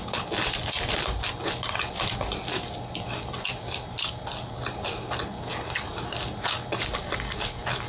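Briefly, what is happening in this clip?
Close-miked chewing and biting of a chicken gyro and fries, with irregular sharp wet mouth clicks.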